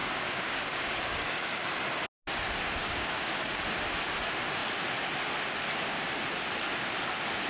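Steady rushing of Wentworth Falls, a tall waterfall plunging over a sandstone cliff, with a brief dropout to silence a little over two seconds in.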